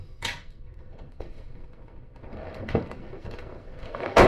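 Stiff clear plastic packaging knocking and scraping as a toy quadcopter with plastic prop guards is worked loose from its moulded tray, with a loud plastic clatter just before the end.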